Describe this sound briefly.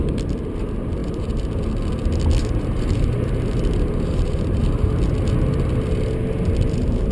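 BMW 125d's two-litre four-cylinder turbodiesel heard from inside the cabin at speed. Its note climbs under acceleration and drops back as the car slows for bends, over a steady tyre and road rumble.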